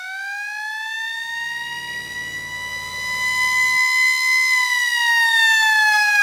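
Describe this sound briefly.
Fire engine siren winding down slowly in pitch.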